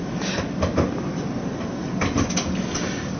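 A few faint, brief clicks and light knocks from handling things at a kitchen counter, over quiet room tone.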